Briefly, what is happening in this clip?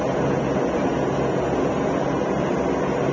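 Truck-mounted borewell drilling rig at work: its diesel engine and air compressor run with a loud, steady drone.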